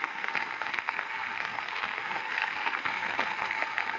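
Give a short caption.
Heavy rain falling steadily on a lake's surface and the reeds and plants at its edge: a dense, even hiss that does not let up.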